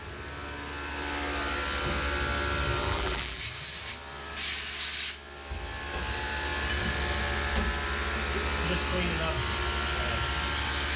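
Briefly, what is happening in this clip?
Tormach PCNC 1100 CNC mill running a toolpath, its spindle and end mill cutting an aluminum part with a steady whine and hum that grows louder as the machine is approached. Three short bursts of hiss break in, two close together and one later.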